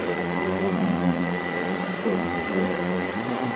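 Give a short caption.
Sanitaire SC899 commercial upright vacuum running steadily with a constant high whine.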